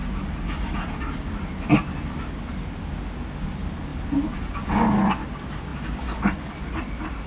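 Two border collies play-fighting, their vocal sounds coming in short bursts: a sharp one about one and a half seconds in, the loudest moment, and a longer, louder one a little past halfway.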